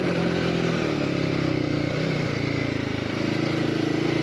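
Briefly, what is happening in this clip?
Royal Enfield Himalayan 450's single-cylinder engine running under constantly changing throttle, its pitch rising and falling as it pulls and backs off.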